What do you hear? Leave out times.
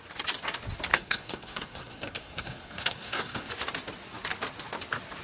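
Split bamboo slats clicking and tapping against each other and the pole frame as they are laid and tied down by hand: many light, irregular clicks.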